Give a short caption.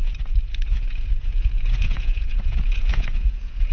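Mountain bike ridden fast on a dirt trail: heavy wind rumble on the microphone, with the tyres running over dirt and many sharp clicks and rattles from the bike over bumps.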